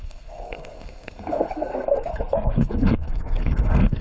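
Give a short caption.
Water gurgling and sloshing around a GoPro camera.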